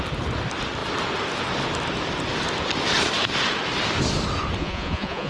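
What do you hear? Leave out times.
Wind buffeting the microphone: a steady, gusting rumble with no clear pattern.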